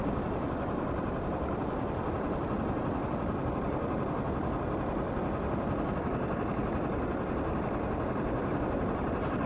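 A loud, steady engine running under a rushing noise, with no change in speed or pitch.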